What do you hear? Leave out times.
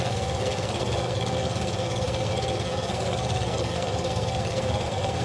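A steady mechanical hum made of several fixed tones, with a faint low pulsing, that does not change at all.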